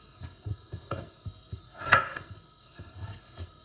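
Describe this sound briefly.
Kitchen knife cutting peeled potatoes into wedges on a wooden cutting board: irregular knocks of the blade against the board, with a few louder ones.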